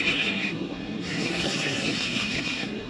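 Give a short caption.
Fishing reel being cranked to retrieve a lure.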